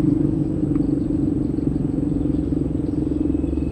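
A steady, low, rapidly pulsing animal trill that eases off slightly near the end, with a faint high steady whine coming in about three seconds in.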